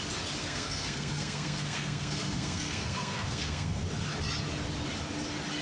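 Lintec CSD 3000 asphalt mixing plant running in production: a loud, steady machinery drone with a low hum and continuous rattling.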